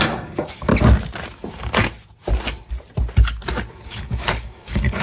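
Bench scraper working salted butter on a cutting board covered in plastic wrap: a string of irregular scrapes and soft knocks against the board, about two a second.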